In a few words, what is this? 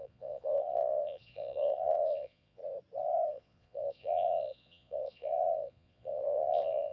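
dove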